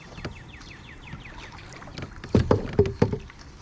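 A bird calls a quick run of short falling notes, about six a second. About two and a half seconds in come a few loud knocks on the plastic kayak, the loudest sounds here.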